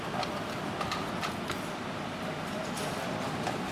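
Steady background noise with a few light clicks and knocks from a sheet-metal control-box case being handled.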